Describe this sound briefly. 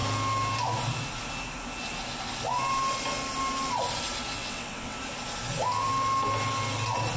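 Vertical wall printer's print-head carriage travelling up and down its rail.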